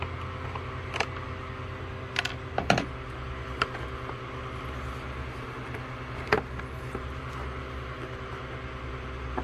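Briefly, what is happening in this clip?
Scattered small clicks and taps of a screwdriver and hands working screws and the plastic engine shroud, over a steady background hum.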